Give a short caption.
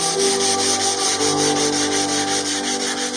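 Sandpaper rubbed by hand along a hardwood table leg in rapid, even back-and-forth strokes, a dry rhythmic rasp.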